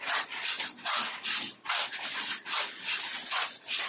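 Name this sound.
trowel scraping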